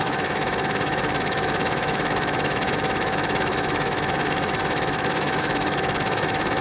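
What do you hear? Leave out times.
Super 8 film projector running steadily, a continuous mechanical whirr with one constant tone through it.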